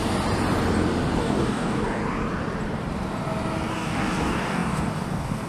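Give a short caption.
Steady road traffic noise, vehicle engines running.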